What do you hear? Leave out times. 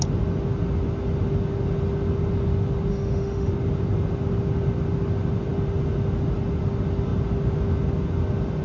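Jet airliner cabin noise from a window seat beside the wing engine: a steady engine drone with one constant hum-like tone over a deep rumble.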